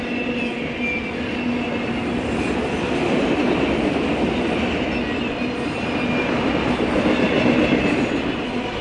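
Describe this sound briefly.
Freight train autorack cars rolling past close by.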